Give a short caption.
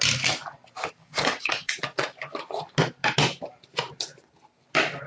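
Hard plastic graded-card cases and small card boxes handled in a plastic bin, giving irregular clicks, knocks and clacks as they are picked out and set down.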